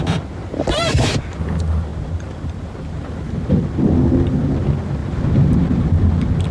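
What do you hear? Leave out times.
Gulping and swallowing juice from a plastic bottle held at the mouth, close to the microphone.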